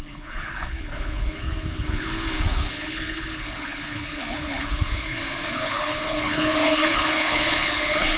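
Distant hum of small electric RC aircraft propellers overhead: a steady tone that wavers and bends in pitch as the motors change speed. Wind rumbles on the microphone underneath.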